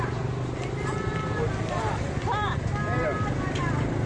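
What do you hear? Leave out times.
Busy street-market ambience: voices talking and calling in the background over the steady hum of idling motorcycle engines.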